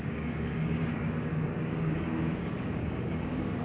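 Steady low mechanical rumble with a faint even hum, like a running engine.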